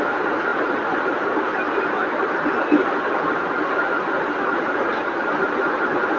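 Steady background rumble-like noise with no speech, and a brief small knock about two and a half seconds in.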